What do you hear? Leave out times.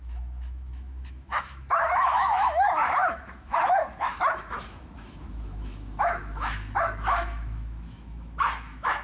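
Dog whining faintly a few times.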